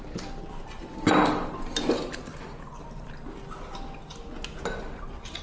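Metal spoon clinking and scraping against a stainless steel bowl: one sharp clink about a second in, then a few lighter taps.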